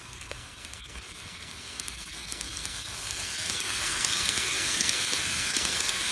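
TOMIX N gauge E3 series Komachi model train running on its track: a steady hissing rush of wheels and motor that grows louder as the train approaches and stays loud while it runs close by.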